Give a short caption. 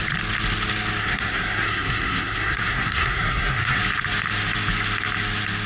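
Polaris RZR 800 side-by-side's twin-cylinder engine running at steady revs as it drives on ice.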